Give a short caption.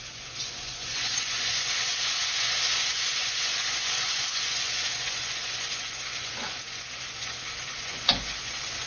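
Pumpkin pancake batter sizzling as it fries in plenty of hot oil in a frying pan.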